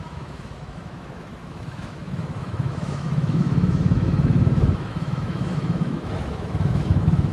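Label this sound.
motorcycle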